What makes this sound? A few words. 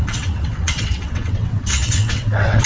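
trampoline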